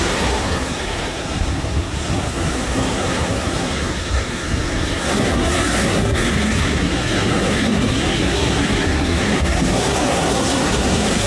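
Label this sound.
ocean surf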